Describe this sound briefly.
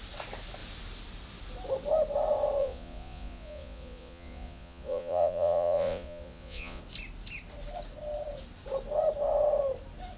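Several spotted doves cooing.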